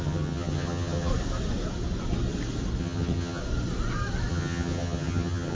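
Busy pedestrian street ambience: a steady low rumble and general crowd noise. About three and a half seconds in comes a short, wavering high-pitched sound.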